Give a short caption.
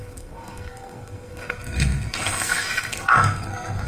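Irregular light clatter of kitchen utensils against a pan and the stovetop.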